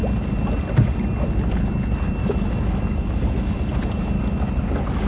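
Low wind rumble on the microphone, with a hooded sweater rustling as it is pulled on over the head. One sharp knock about half a second in.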